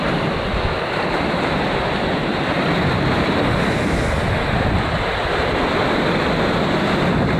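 Ocean surf breaking and washing over a rocky shore, a steady rushing, with wind buffeting the microphone. The surge swells a little about seven seconds in.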